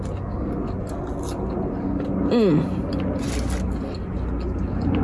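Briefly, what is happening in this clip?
A person chewing fast food close to the microphone, with small biting and crunching sounds, over a steady low hum.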